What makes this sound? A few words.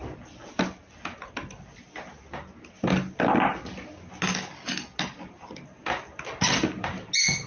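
hand tools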